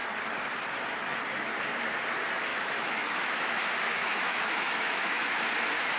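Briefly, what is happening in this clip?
O-gauge model trains rolling along three-rail track.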